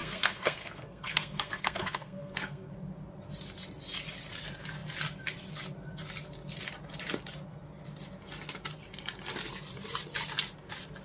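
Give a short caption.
Paper food wrapping being unfolded and pulled open by hand, crinkling and rustling in irregular bursts.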